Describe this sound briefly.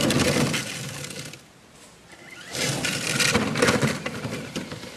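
HPI Crawler King RC rock crawler with a 35-turn electric motor driving and towing a small wheeled cart over dirt and twigs: motor and gear whine mixed with crunching and rattling. A few sharp knocks come first.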